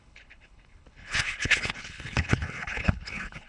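Handling noise from a small camera being set down inside a large corrugated pipe: about a second in, a loud run of scraping with several sharp knocks against the pipe wall, dying away near the end.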